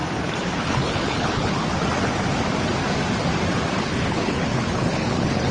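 Steady rush of river water at Athirappilly Falls, an even, unbroken roar of flowing water.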